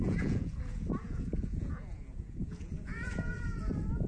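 Children's voices out in the open over a steady low rumble. About three seconds in comes one drawn-out, high-pitched call lasting about a second.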